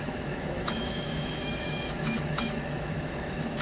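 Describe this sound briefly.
Roland SP-540V wide-format inkjet printer running its internal motors while it processes the head-adjust bias routine: a steady mechanical hum with a regular low pulse, thin high whines that start and stop, and scattered clicks.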